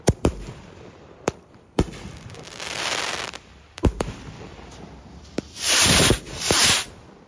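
Salute rockets firing from rocket stands: a string of about seven sharp bangs as the reports burst overhead, mixed with hissing rocket whooshes, the loudest a double whoosh about two-thirds of the way through.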